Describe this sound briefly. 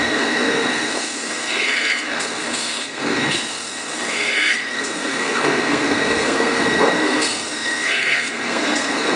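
Leifeld PNC 106 CNC metal-spinning lathe running.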